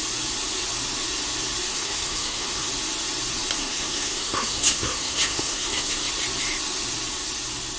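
Steady hiss with a faint low hum, easing off near the end. About three to six seconds in come a handful of short, light clicks and taps, two of them louder, fitting fingertips tapping a smartphone screen.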